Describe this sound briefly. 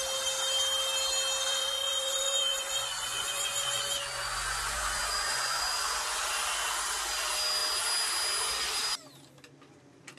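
Stanley compact trimmer router switched on, its motor rising quickly to a steady high whine.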